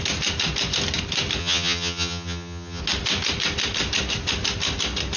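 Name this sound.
clockwork toy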